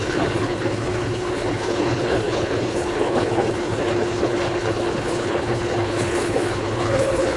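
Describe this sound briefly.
Inside a Konstal 13N tram, a Tatra T1-type car.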